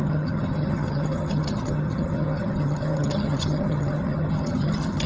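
Knife blade cutting and scraping into a dry bar of soap: a scatter of small crisp ticks and scrapes, with a quick loud cluster near the end, over a steady low hum.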